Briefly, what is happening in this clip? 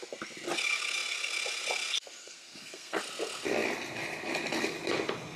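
Battery-powered toy train engines whirring as they drive along wooden track, with scattered clicks and knocks from wheels and parts. The sound changes abruptly several times, as one short take cuts to the next.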